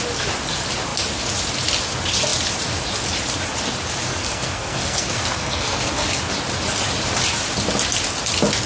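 Water from a garden hose held overhead, pattering and splashing onto a wet patio floor like rain, with louder splashes near the end.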